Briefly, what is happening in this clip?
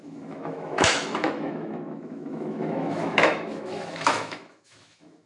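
Steel pinball rolling across a bare plywood whitewood playfield.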